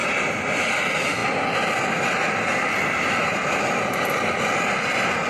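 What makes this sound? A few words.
gas torch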